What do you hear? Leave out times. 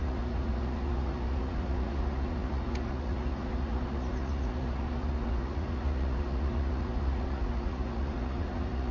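Vaillant aroTherm Plus 7 kW air-source heat pump outdoor unit running close up: a steady machine hum from its compressor and fan, with two constant low tones over a low rumble of air.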